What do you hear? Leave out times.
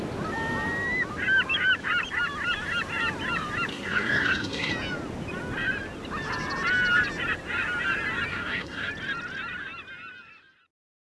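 A flock of birds calling over one another in many short, overlapping honking calls, with a steady low rush underneath.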